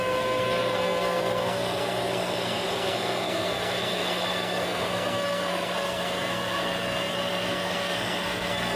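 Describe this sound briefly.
DeWalt router on a small 3040 CNC running and cutting 3/4-inch plywood, mixed with a shop vacuum pulling the chips through the dust shoe.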